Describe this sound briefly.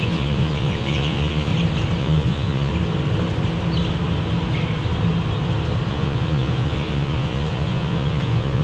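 Steady low hum of a poultry house's ventilation and heating, with a large flock of young pullets peeping in short, scattered chirps over it.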